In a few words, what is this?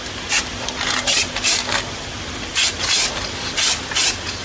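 spray can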